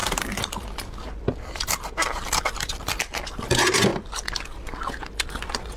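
Scissors snipping and cracking the spiny shell of a cooked king crab, with crackles and scrapes as the shell of a leg is broken and pulled apart; a louder cluster of cracking comes about four seconds in.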